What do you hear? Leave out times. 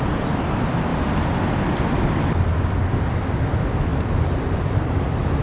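Steady outdoor rumble, heaviest in the low end with a hiss above it, with no distinct events standing out.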